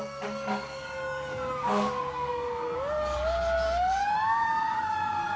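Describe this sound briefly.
Several police and fire vehicle sirens sounding at once, their wailing pitch sweeps rising and falling and overlapping.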